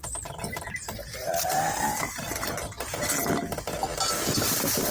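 A steel bowl clinking as it is set down on the floor, with a short animal call about two seconds in.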